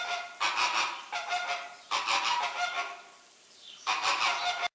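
Flamingos honking in a rapid run of loud, repeated calls, with a short lull just past the middle, cutting off abruptly near the end.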